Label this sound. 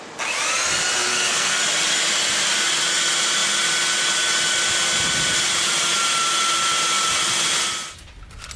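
belt sander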